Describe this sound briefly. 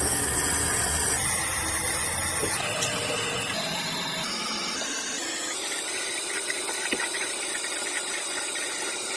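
Tap water running into a bathroom sink while a face is rinsed.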